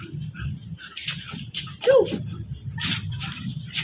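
A dog gives one brief whine, rising then falling in pitch, about halfway through, amid scattered clicks and scuffs as the dogs play.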